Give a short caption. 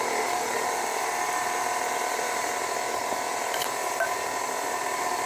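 KitchenAid Artisan stand mixer running on a low speed, its electric motor giving a steady whine as the beater works pumpkin batter while flour is added.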